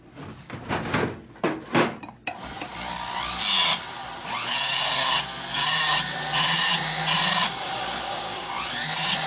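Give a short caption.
Scattered clicks and knocks of small tools and metal being handled.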